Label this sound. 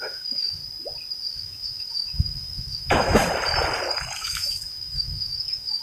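water splashing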